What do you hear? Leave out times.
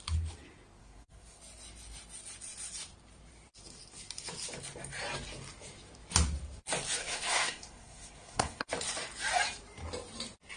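Food-prep sounds of a raw octopus being handled and cut: wet rubbing and scraping of the octopus, and a knife slicing through the tentacles onto a plastic cutting board.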